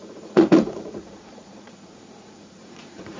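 Two quick sharp clicks about half a second in, from hands handling the cordless drill and the wire at its chuck; the drill motor is not running.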